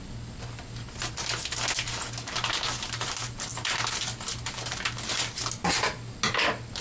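Scissors snipping open a sealed plastic accessory bag, with the plastic crinkling: a run of small clicks and rustles, a few louder snips about six seconds in.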